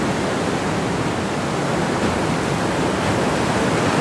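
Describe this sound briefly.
Ocean surf: waves breaking and washing in as a continuous rush of noise that swells slightly now and then.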